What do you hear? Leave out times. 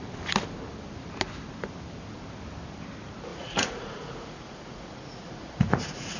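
A few light handling clicks and knocks.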